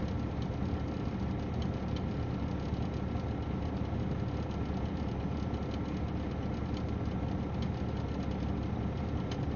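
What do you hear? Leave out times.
The Caterpillar C13 ACERT diesel engine of an MCI D4500CL coach, heard from inside the passenger cabin, running with a steady drone. A few faint clicks or rattles come through.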